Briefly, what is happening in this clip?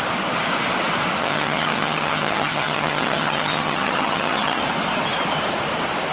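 Stream rushing over rocks in shallow rapids.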